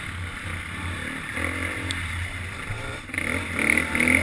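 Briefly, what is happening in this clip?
KTM 350 XC-F dirt bike's single-cylinder four-stroke engine being ridden hard, revving up and down constantly as the throttle is worked, with the rattle of the bike over rough ground and a couple of sharp knocks from bumps.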